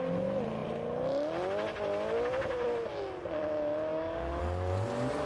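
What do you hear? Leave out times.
BMW E92 M3's V8 engine accelerating hard, its pitch climbing through each gear and dropping sharply at every upshift, with spells of lifting off and revving down in between.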